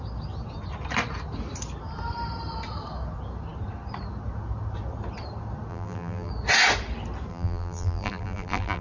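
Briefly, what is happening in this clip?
Light clicks and rustling from hands working on a small control-line model airplane with a Cox .049 glow engine.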